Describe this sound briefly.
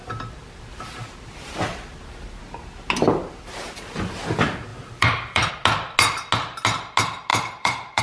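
Hammer tapping on the bolted follower plate of a steam engine piston, seating it over the new rings. A few scattered knocks.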